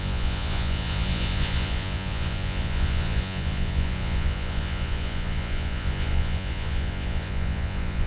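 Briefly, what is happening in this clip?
John Deere tractor's diesel engine running steadily under load as it pulls a planter, heard as a continuous low rumble.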